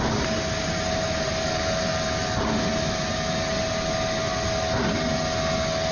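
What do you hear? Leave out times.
Excitech 5-axis CNC router's spindle running as it machines a wooden workpiece: a steady whine over a constant hiss.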